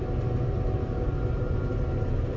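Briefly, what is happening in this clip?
Steady low drone inside the cab of a Fendt 720 tractor while driving: the engine's rumble mixed with the cab heater's fan running full bore, with a few faint steady tones and no sudden events.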